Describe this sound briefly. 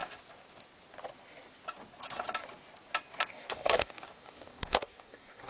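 Handling noise inside an opened inverter welding machine: fingers pushing and moving wires and cable bundles, making irregular clicks, taps and rustles in clusters. No fan or transformer hum can be heard, so the machine is not running.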